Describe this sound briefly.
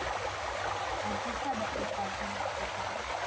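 Shallow rocky stream running over stones in a steady rush of water, with small gurgles and splashes.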